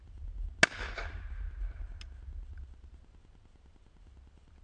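A single 12-gauge shotgun shot firing a homemade wax slug load: one sharp, very loud crack that rings out and echoes for about half a second. A fainter sharp tick follows just over a second later, over wind buffeting the microphone.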